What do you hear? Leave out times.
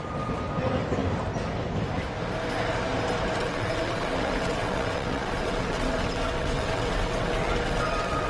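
Narrow-gauge steam train of the Frisco Silver Dollar Line.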